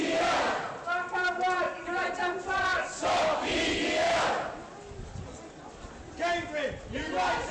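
Crowd of protest marchers shouting a slogan together in loud, repeated bursts. The shouting drops away for about a second and a half a little past halfway, then starts again.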